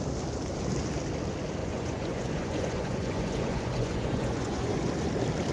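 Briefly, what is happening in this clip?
Water churning and bubbling steadily, stirred up by the air jets of an inflatable hot tub.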